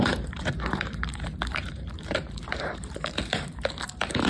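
A dog chewing its food with open-mouthed bites, irregular crunches, loudest in a cluster just after the start and again near the end.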